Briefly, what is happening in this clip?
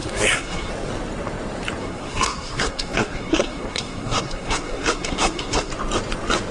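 Close-miked eating of soy-sauce marinated whole shrimp: shells cracking and being peeled apart by hand, with chewing and wet mouth sounds. There is a run of small clicks and crackles.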